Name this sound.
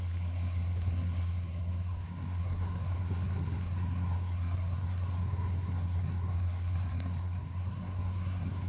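aircraft engine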